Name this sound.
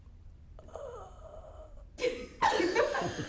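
laughter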